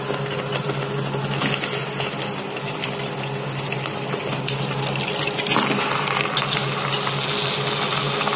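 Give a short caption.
Thick masala gravy bubbling over the heat in a pan.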